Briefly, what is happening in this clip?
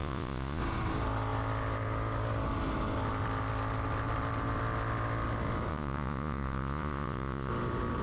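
Honda XR250 Tornado's single-cylinder four-stroke engine under hard riding on track, heard from the bike.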